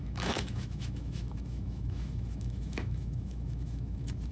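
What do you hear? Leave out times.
A deck of sleeved trading cards being shuffled by hand.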